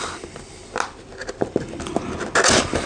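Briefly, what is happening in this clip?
A small cardboard box being opened by hand.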